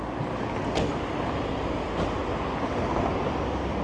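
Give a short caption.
City street traffic.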